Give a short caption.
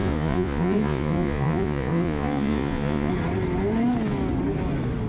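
A 2023 Ski-Doo Gen 5 snowmobile's two-stroke engine is being ridden hard through deep powder, revving up and down over and over.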